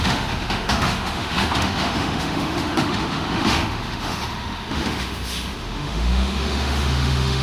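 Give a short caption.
Crane Carrier LET garbage truck working down the street.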